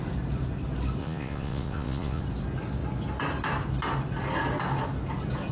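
A non-stick frying pan set down on a portable gas stove's burner grate: a few faint knocks, then a quick cluster of sharper metal clicks and knocks about three to three and a half seconds in.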